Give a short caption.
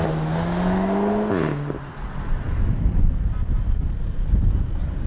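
Volkswagen Golf Mk7 hatchbacks pulling away one after another, each engine revving up with a rising pitch as it accelerates.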